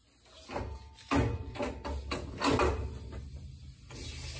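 Knocks and clunks of objects being handled, the loudest about a second in and again near the middle, with a low hum setting in after the first knock.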